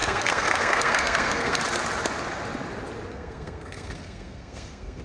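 Spectators applauding a won point in a table tennis match, swelling in the first second or two and dying away by about three seconds in.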